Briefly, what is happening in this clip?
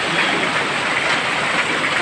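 Steady rushing and pattering of water, an even hiss with no breaks.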